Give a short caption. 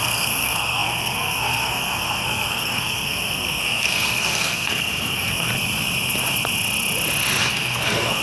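Evening chorus of crickets and other insects: a steady high-pitched trilling that pulses in places.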